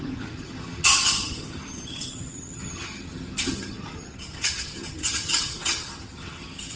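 Stainless steel dog bowl and its chain clinking against concrete as a husky puppy noses into it to eat. The sharpest clank comes about half a second in, followed by a run of lighter clinks in the middle.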